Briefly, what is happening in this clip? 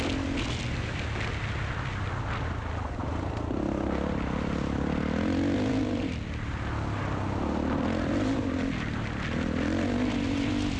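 Dirt bike engine running loud and continuously on a rough bush trail, its revs rising and falling over and over as the throttle is opened and closed.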